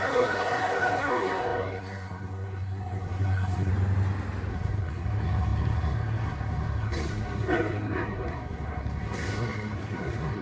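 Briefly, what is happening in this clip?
Freight diesel locomotive's multi-tone air horn blowing the grade-crossing signal: two long blasts, a short one, and a final long one, over the steady low rumble of the engine. A faint short blast sounds again a little later as the freight cars roll through the crossing.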